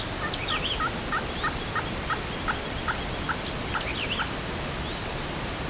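A series of about a dozen faint turkey yelps, roughly three a second and slowing slightly, over about four seconds. Small birds chirp faintly.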